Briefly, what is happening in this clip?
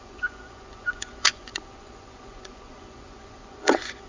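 Sharp metallic clicks of a spring-assisted folding knife's blade snapping open and being folded shut.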